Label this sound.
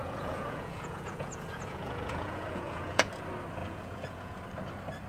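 tractor engine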